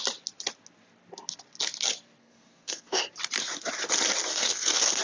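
A knife cutting and tearing through foam and bubble-wrap packing, with separate sharp rasps, then continuous crinkling and rustling as the foam sheet is pulled back by hand.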